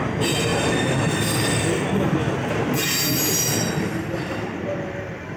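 Passenger train rolling slowly into a station, heard from on board. Its steady rumble carries high-pitched metallic squeals from the wheels that come and go as it slows.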